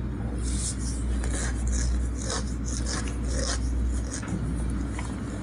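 Greased fingers pressing and smoothing soft biscuit dough into a plastic modak mould: a run of short rubbing, rasping strokes, thinning out after the first few seconds, over a steady low hum.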